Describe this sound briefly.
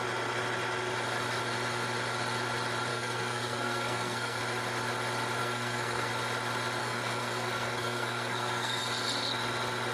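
Grizzly G4003G gear-head metal lathe running steadily with a backing plate spinning in it, taking a light finishing cut of about a thousandth off the plate's register.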